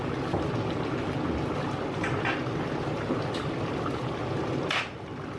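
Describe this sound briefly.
Chicken stew bubbling steadily at a simmer in a stainless steel pot.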